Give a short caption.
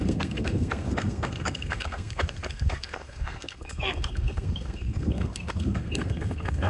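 Hoofbeats of a young Korean Warmblood foal cantering loose on sand: a quick, irregular run of thuds and scuffs.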